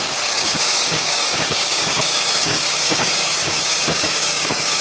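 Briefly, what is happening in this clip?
Angle grinder fitted with an old tile cutting disc, grinding the teeth of a bandsaw blade: a steady high hiss with a dense run of small irregular ticks.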